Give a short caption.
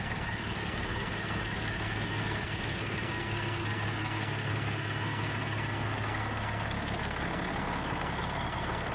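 Diesel engine of a 2000 Freightliner Century Class 120 semi-truck idling steadily, heard close up at the open engine bay.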